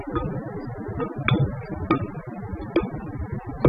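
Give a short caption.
Metal spoon clicking and scraping against a bowl while stirring thick tahini paste.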